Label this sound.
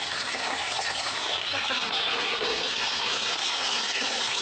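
running water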